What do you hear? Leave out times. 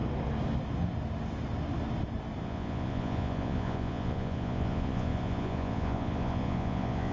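Fire trucks' diesel engines idling, a loud, steady drone with a constant low hum that does not change.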